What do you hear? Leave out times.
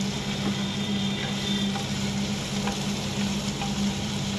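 Chukkakura (sorrel) leaves frying and sizzling with chopped onions and green chillies in a nonstick pan, stirred with a wooden spatula that ticks against the pan now and then.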